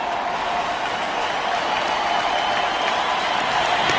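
Ballpark crowd cheering and clapping, a steady noise that grows slightly louder during the pitcher's delivery.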